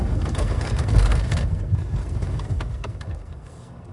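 Mercedes-Benz G-Class climbing concrete stairs, heard inside the cabin: a low rumble from the engine and body with scattered sharp knocks as the wheels ride up the steps. It fades away after about two seconds.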